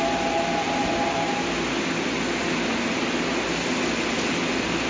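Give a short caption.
Seoul Subway Line 3 electric train with retrofitted GEC chopper traction control, humming at the platform.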